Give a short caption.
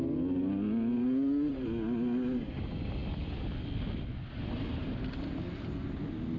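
Sherco 300 enduro motorcycle engine being ridden hard, its pitch climbing and dropping over and over with the throttle and gear changes.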